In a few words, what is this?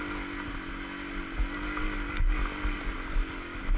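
motorcycle engine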